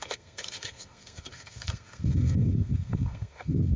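Light clicks and ticks from a thin plastic tray and packet being tapped and handled over a bucket of water, followed about halfway through by two bursts of low rumble, the loudest sound here.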